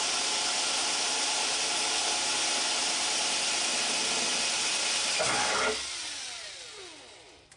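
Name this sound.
drill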